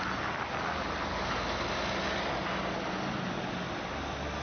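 A coach and police motorcycles passing in city traffic: a steady engine drone with road noise, and a deeper engine note coming in about four seconds in as a police motorcycle rides by.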